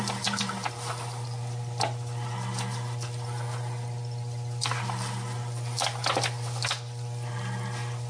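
A steady low hum runs under a handful of short clicks and crinkles as a plastic bag of gluten-free flour and a measuring cup are handled while flour is poured.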